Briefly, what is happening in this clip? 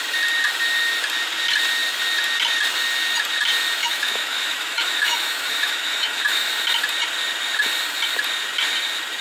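Several opened, failed hard drives running: a steady high whine from the spinning drives.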